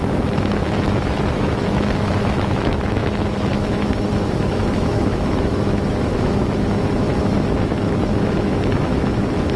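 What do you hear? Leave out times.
Quadcopter drone's motors and propellers buzzing steadily in flight, picked up by a microphone on the drone itself, mixed with wind rushing over the microphone.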